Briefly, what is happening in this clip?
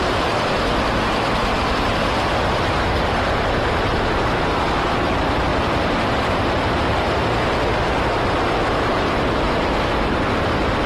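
Several Bell UH-1 Huey military helicopters lifting off and flying low overhead, their rotor and engine noise loud and steady throughout.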